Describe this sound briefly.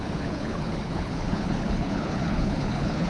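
Shallow rocky stream rushing over stones, heard close up as a steady wash of water noise.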